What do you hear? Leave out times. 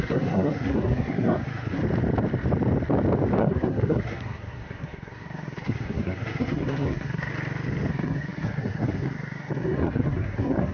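Motorcycle engine running at riding speed, heard from on the bike, with gusty wind buffeting on the microphone and road noise from the rough surface.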